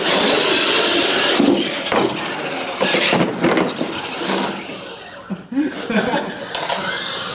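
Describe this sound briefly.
Radio-controlled monster trucks launching and racing down the lanes, motors whining up and down in pitch, with sharp knocks from the trucks hitting the ramps.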